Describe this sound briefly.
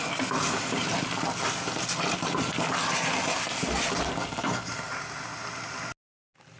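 Wooden spoon stirring thick pumpkin jam in an aluminium pot on the stove, the bubbling, spattering mass squelching and popping, with sharp knocks of the spoon against the pot.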